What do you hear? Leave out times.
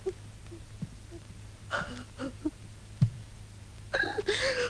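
Four short, breathy bursts of a person's voice, like gasps or whispered words, over a steady low hum.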